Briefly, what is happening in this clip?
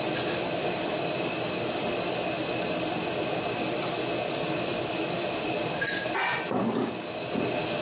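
A pancake sizzling in a non-stick frying pan, a steady hiss.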